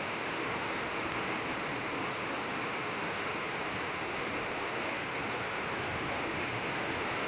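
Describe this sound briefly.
Heavy rain falling steadily, a continuous hiss of rain on the ground.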